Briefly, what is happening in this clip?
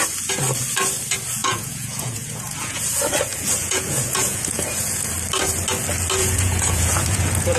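Hot oil sizzling in a metal pot.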